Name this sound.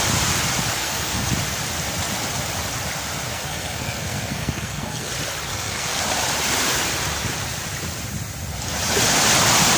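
surf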